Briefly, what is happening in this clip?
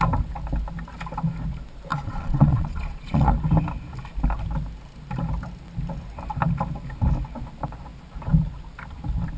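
Water lapping and slapping against a plastic kayak hull, with a steady low rumble and irregular knocks and splashes.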